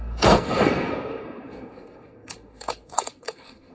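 A single rifle shot from a 6.5 Creedmoor Tikka T3x TAC A1, sharp and very loud, its echo dying away over about a second and a half. A few light clicks follow two to three seconds in.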